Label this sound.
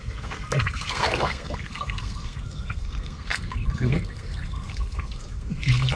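water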